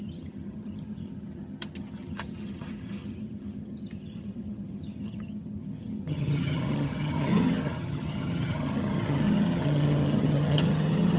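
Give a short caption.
Jon boat's small outboard motor.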